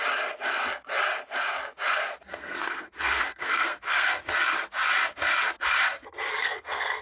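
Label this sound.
sanding block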